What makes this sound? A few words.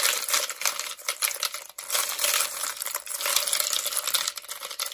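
coffee machine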